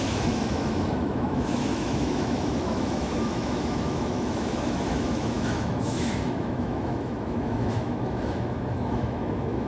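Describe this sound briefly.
Shatabdi Express train arriving along a station platform behind an electric locomotive: a steady rumble of wheels on rail that grows louder as the locomotive and coaches roll past.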